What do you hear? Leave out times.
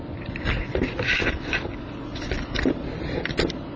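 Handling noise from a camera being moved and repositioned: irregular knocks, clicks and scrapes on its microphone, over a steady low hum.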